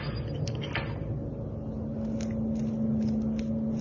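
A utensil clicking and tapping against a small container of jelly: a few sharp clicks in the first second, the loudest at the very start, then fainter light ticks near the end, over a low steady hum.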